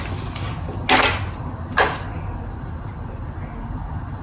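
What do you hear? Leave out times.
Small hard plastic toy basket pieces being handled and pressed together.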